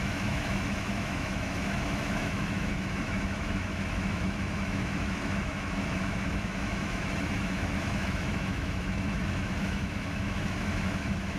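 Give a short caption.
Honda motorcycle engine running at a steady highway cruise, a constant hum under the rush of wind and road noise. The wind buffets the chest-mounted microphone.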